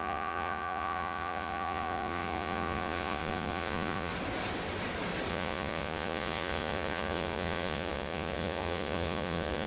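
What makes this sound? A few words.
freight train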